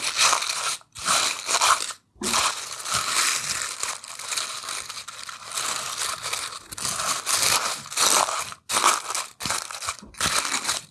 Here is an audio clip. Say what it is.
Sound effects > Natural elements and explosions
Crunchy or Crushed Leaves
Made by adding dried rose petals to a bowl, and a rock to crush said rose petals Edited in Audacity: Trimmed unnecessary sections, volume normalization and noise reduction for redundant bg sounds.
crunch, crush, leaf, leaves, steps, walk